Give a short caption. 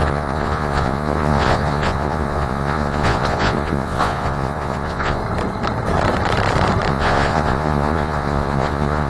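Bicycle riding on a city street: steady road and tyre noise.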